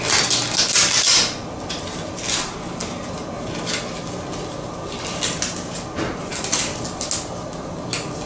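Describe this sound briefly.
Objects handled on a wooden table.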